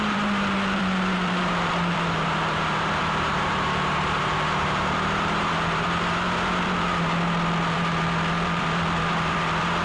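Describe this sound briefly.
Sport motorcycle engine running at road speed, heard from the bike itself.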